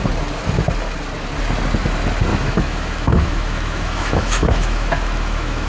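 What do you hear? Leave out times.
Jeep Wrangler engine running as the Jeep creeps forward on snow on 33-inch all-terrain tyres, with a steady low hum and a few sharp knocks.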